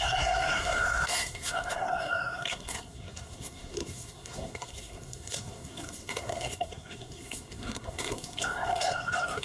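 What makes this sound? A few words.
rooster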